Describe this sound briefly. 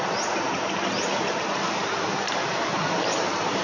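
Forest ambience.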